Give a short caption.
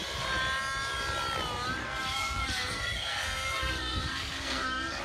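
Synergy N7 radio-controlled helicopter flying aerobatics overhead, its engine and rotor whine rising and falling in pitch continuously with the manoeuvres.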